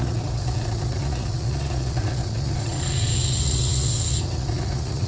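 Electric shop grinder switching on and running with a steady hum. From about two and a half seconds in, for about a second and a half, a higher hiss joins it as a small steel drift key is faced against it to dress off a burr.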